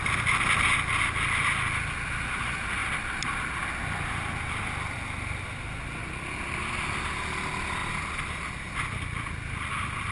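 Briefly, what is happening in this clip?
Wind rushing over the microphone, with road noise, on a moving motorcycle taxi.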